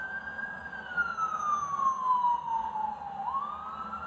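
Emergency vehicle siren wailing: its pitch holds high, falls slowly over about two and a half seconds, then climbs again near the end.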